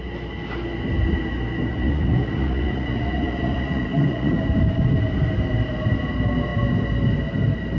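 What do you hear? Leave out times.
Metro-North commuter train running past a station platform.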